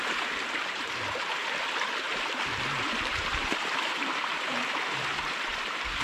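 Shallow muddy stream running steadily, a continuous rushing of water, with a few faint low thumps.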